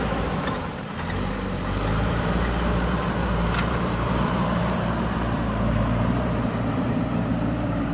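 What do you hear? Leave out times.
JCB 3DX backhoe loader's diesel engine working under load as its front loader bucket pushes and carries soil, the engine note rising and falling as it is throttled up and down, with a few short breaks.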